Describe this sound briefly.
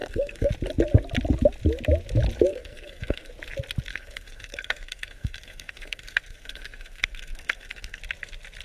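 Underwater sound heard through a camera housing: steady fine crackling throughout.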